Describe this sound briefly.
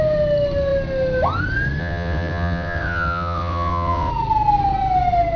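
Emergency wail siren on an ambulance escort.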